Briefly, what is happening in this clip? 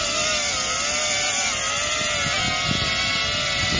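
Hover Camera Passport quadcopter hovering, its propellers giving a steady high-pitched whine.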